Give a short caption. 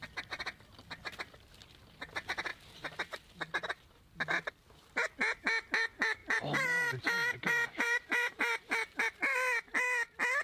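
Mallard duck call blown in quick rhythmic strings.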